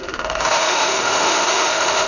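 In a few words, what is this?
wood lathe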